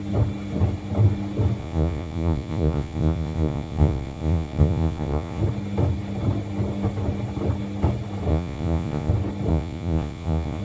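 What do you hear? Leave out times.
Bosch WFCX 2460 front-loading washing machine tumbling a blanket in water.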